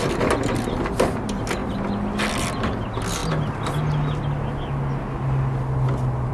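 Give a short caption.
Ratchet and socket of an ACDelco torque wrench clicking as a main-breaker nut is tightened toward 45 inch-pounds.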